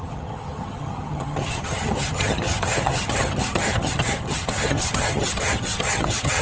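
Bestway foot air pump being worked to inflate the pool's top ring: rapid, even strokes of rushing air, starting about one and a half seconds in.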